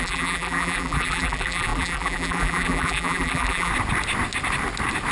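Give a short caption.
Wind blowing across a walking camera's microphone as a steady hiss, with short, irregular crunches and knocks of footsteps on sand.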